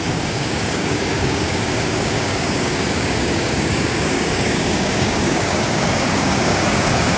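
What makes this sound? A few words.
creek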